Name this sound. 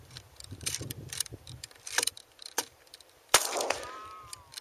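pistol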